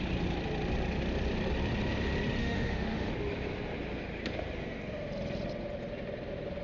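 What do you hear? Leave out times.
Go-kart engine heard from on board, its pitch rising and falling as the kart accelerates and brakes through corners.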